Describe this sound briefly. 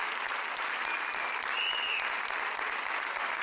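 Audience applauding steadily.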